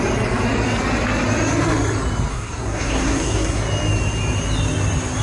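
Distant 3D-printed F450-clone quadcopter in flight, its four 1000KV brushless motors and 10-inch propellers giving a faint, steady buzz over a low rumble.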